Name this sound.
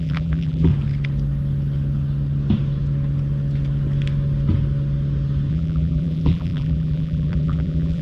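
cat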